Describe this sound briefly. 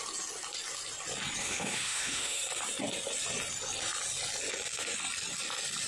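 Brinjal pieces frying in hot oil in a pan, a steady sizzling hiss. Scattered clicks and scrapes as a metal slotted ladle stirs them.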